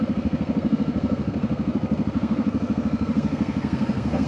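Single-cylinder dual-sport motorcycle engine idling at a standstill, a steady, even beat of firing pulses.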